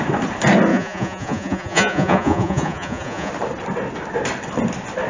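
Six-week-old puppies playing together: scuffling and light knocks, with a few short puppy sounds now and then.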